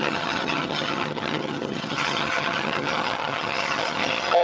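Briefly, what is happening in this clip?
LNER A4 Pacific steam locomotive 4464 Bittern running past hauling carriages, a steady mechanical rumble and clatter.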